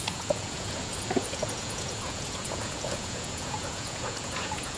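A Doberman whining a few times, soft and short, over a steady faint hiss.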